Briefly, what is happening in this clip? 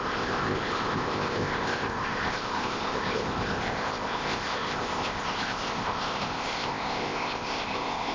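Southern Railway Battle of Britain class 4-6-2 steam locomotive blowing off a steady hiss of steam as it pulls slowly along.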